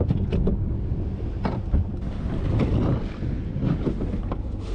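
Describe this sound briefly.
Steady low rumble of wind on the microphone and sea water around a small fishing boat, with scattered clicks and knocks from handling a caught fish and gear on the deck.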